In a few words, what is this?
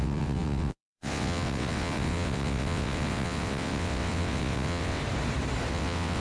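fountain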